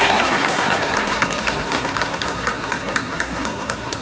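Audience applauding a graduate, many hands clapping and slowly dying down, with a held whoop from the crowd ending just after the start.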